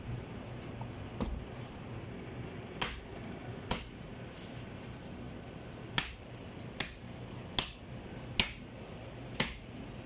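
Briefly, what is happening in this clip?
Heavy meat cleaver chopping a skinned cow's head on a wooden chopping stump.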